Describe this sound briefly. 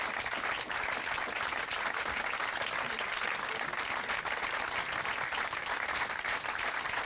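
Audience applauding steadily, a long run of many hands clapping.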